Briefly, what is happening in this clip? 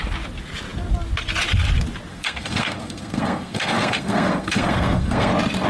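Charcoal fire of a traditional forge crackling, with irregular sharp pops and snaps as sparks fly up.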